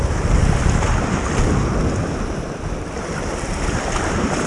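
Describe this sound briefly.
Sea waves washing in shallow water.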